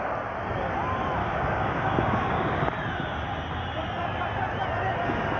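Cricket stadium crowd: a steady din of many voices.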